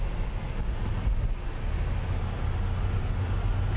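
Cabin noise of a 2006 Range Rover Sport Supercharged on the move, heard from inside: a steady low rumble from its supercharged 4.2-litre V8 and the tyres on the road.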